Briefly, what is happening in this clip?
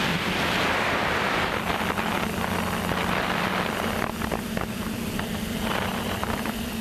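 A DJI F450 quadcopter's four electric motors and propellers hum steadily in flight, picked up by the onboard camera, the pitch shifting slightly as the motors adjust.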